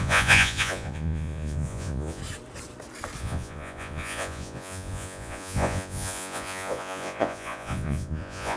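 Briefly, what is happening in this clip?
Packaging rustling and scraping as a plastic-wrapped dial thermometer with a metal probe is pulled out past a styrofoam insert in a cardboard box.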